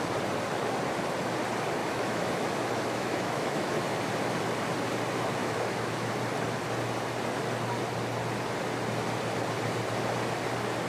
Golden, South Tipperary, Co. Tipperary, Ireland - River Suir Movement at Golden
Sounding Lines is a visual art project by Claire Halpin and Maree Hensey which intends to encourage participants to navigate and encounter the River Suir in an innovative and unexpected way. Communities will experience a heightened awareness and reverence for the river as a unique historical, cultural and ecological natural resource. It is designed to take you places you might not otherwise go, to see familiar places in a new light and encourage a strong connectivity to the River Suir through sound and visuals.
This project was commissioned by South Tipperary County Council Arts Service and forms part of an INTERREG IVB programme entitled Green and Blue Futures. South Tipperary County Council is one of the partners of this European Partnership Project.
29 October 2013, 14:28